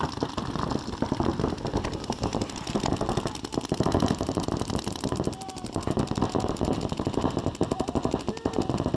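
Several paintball markers firing rapid, overlapping streams of sharp pops, a dense steady rattle of shots as the speedball game opens.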